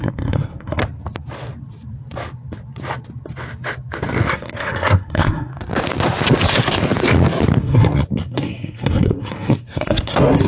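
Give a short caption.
Handling noise from a handheld phone.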